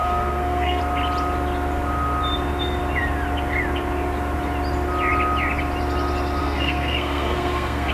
Sound effects > Other mechanisms, engines, machines
A Spring Day With Machinery and Birds In A Residential Neighborhood-001
This is part 1 of a 3 part field recording taken one spring day in the neighborhood. This first half features an outdoor machine of some sort when they working on the sewage lines and trees.
noise, road-work, outdoor-work, machine, outdoor-machinery, machinery, machine-noise, machines